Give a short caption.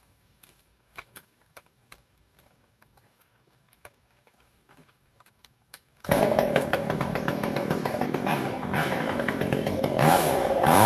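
Gas chainsaw clearing brush at the base of a tree.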